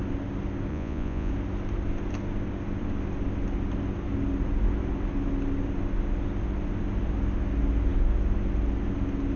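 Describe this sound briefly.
A steady mechanical hum: several low, even tones held over a hiss.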